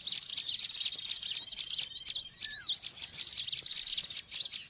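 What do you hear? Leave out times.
Dense, unbroken chorus of many small songbirds chirping and trilling at once, a busy mixed bird-lure call. A short rising note cuts through now and then.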